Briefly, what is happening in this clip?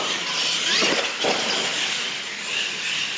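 Radio-controlled monster trucks racing on a concrete floor: their motors and gears whine high, rising and falling with the throttle, over tyre noise, with a couple of sharp knocks from the trucks.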